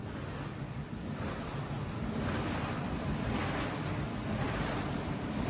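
Automatic horizontal waste paper baler running: a steady rushing machine noise with a low hum underneath, with no distinct knocks or strikes.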